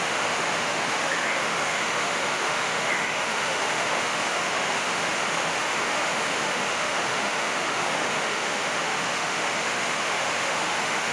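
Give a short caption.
Heavy rain pouring down steadily, splashing onto gravel and standing water: a loud, dense, even hiss with no let-up.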